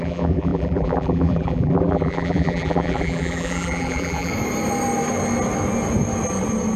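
TGV Duplex trainset rolling slowly past, its wheels rumbling and clicking on the rails. From about three seconds in, as the rear power car comes by, high whining tones and a steady hum join the rumble.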